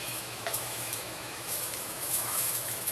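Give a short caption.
Wooden spatula scraping and tapping on an iron tawa while a thin batter crepe is folded over stuffed bread, with scattered soft clicks and knocks over a faint steady hiss.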